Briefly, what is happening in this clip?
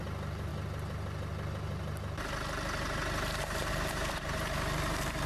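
Pickup truck engine idling and running slowly close by, a steady low hum whose tone and loudness shift abruptly several times where clips are cut together.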